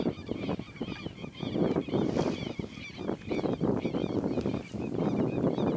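Birds calling over and over in short, harsh, wavering notes, with wind buffeting the microphone underneath.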